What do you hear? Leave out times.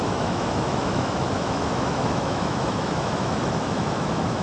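Steady wind rush over the microphone of a motorcycle-mounted action camera at road speed, with a faint, even engine hum underneath.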